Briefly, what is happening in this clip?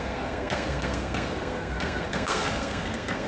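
Badminton rally: rackets striking the shuttlecock in a quick run of sharp clicks.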